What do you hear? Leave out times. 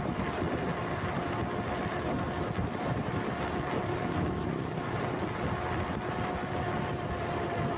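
Motorcycle engine running steadily at cruising speed, with a steady whine that drifts slightly in pitch, mixed with road and wind noise buffeting the microphone.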